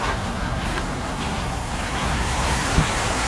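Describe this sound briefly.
Wind buffeting the microphone of a handheld camera, a steady low rumbling hiss.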